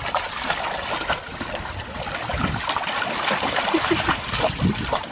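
Water splashing and sloshing in a plastic kiddie pool as two Labrador retrievers wade and paddle through it, in many short irregular splashes.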